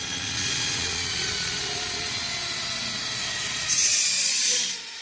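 An electric motor in the workshop spinning down, its hum falling slowly in pitch. About three and a half seconds in comes a loud burst of hiss lasting about a second, after which the sound drops away.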